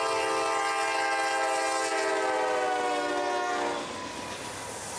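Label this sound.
freight train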